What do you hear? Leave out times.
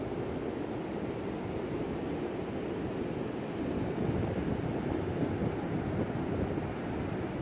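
Heavy pre-storm surf breaking and washing up the beach in a steady, continuous rush, with some wind on the microphone.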